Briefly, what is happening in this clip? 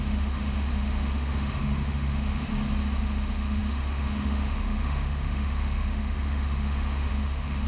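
Light aircraft's piston engine and propeller running steadily in cruise flight, a constant low drone with no change in pitch.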